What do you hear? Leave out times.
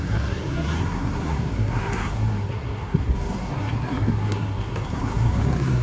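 First-generation Nissan Xterra's engine running at low speed as it crawls through a rutted sand washout, the revs swelling and easing as throttle is fed in and backed off.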